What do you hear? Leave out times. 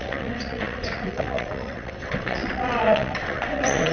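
Table tennis balls being hit back and forth: irregular sharp clicks of the ball off paddles and tables, from several tables at once, over a background of people's voices.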